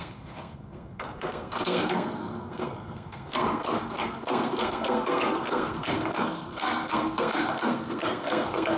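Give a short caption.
Hydraulic bottle jack of a 20-ton shop press being pumped by its steel handle.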